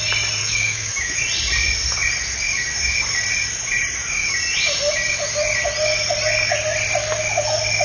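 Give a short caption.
Jungle ambience: a steady, rapidly pulsing insect trill throughout, a frog chorus croaking in stretches, and scattered bird calls with quick descending notes.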